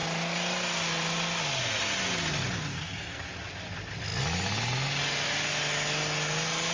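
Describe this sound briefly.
UAZ off-roader's BMW 2.4-litre straight-six turbo-diesel revving up and easing off several times, its pitch climbing and dropping with each push of the throttle as it crawls through undergrowth.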